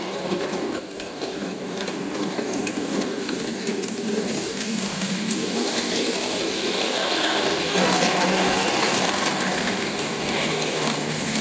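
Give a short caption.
Small electric motor of a restored 1960s Egger-Bahn model tram locomotive whirring, with its gears and wheels rattling on the model track as it runs.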